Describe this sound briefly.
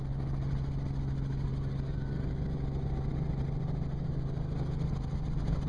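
Helicopter engine and rotor running steadily in flight, heard from inside the cabin as a constant low drone.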